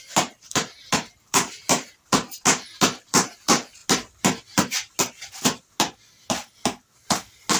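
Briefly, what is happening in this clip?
Headband reflex ball being punched over and over in a steady rhythm.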